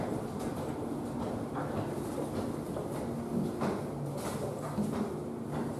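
Steady low hum of a ferry's onboard machinery filling a steel stairwell, with footsteps climbing the stairs about once a second.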